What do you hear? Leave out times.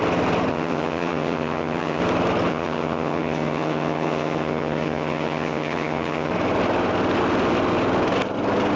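A 12 hp Bolens lawn tractor engine runs steadily under load while the tractor pushes through dense brush.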